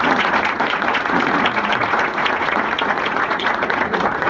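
Audience applauding steadily, a crowd clapping, fading out at the end.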